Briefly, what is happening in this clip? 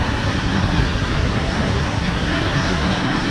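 Steady rushing of the Niagara River rapids.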